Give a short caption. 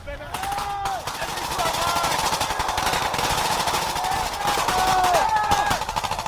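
Rapid rifle and machine-gun fire in bursts, blank rounds in a training ambush.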